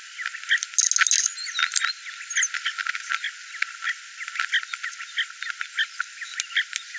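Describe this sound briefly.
Dense natural chorus of many short bird chirps and calls.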